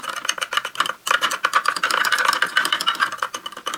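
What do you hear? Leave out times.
A clear plastic spoon stirring and scraping inside a small plastic jar of yellow liquid.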